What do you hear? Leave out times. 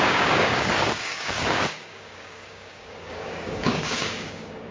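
Multipro CUT 120 plasma cutter cutting 1 cm steel plate.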